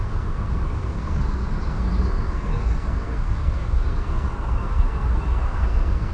An experiment with longer recordings allowing the listener to engage more completely with the location.
MixPre 6 II with 2 x Sennheiser MKH 8020s.